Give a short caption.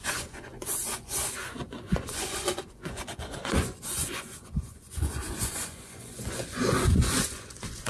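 Cardboard packaging being handled: fingers rubbing and scraping on the cardboard box, with scattered sharp clicks and knocks.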